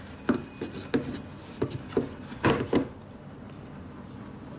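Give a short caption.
Hands pulling the insole out of an Adidas Yeezy Boost 350 sneaker and laying it down.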